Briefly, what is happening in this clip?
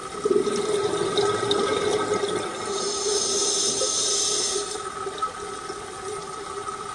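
Scuba breathing heard underwater.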